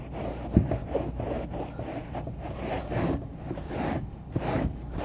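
Terry cloth towel rubbed back and forth over a car's carpeted floor mat, a rhythmic swishing scrub of about two strokes a second as it wipes up damp carpet cleaner and loosened grime. A soft thump about a second in and another near the end.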